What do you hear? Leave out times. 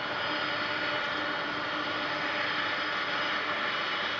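Boeing 747-400 freighter's four jet engines running at taxi power as it rolls slowly past: a steady whine of several held tones over a constant hiss.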